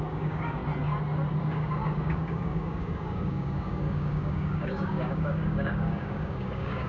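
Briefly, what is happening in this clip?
A tram running along its route, heard from inside.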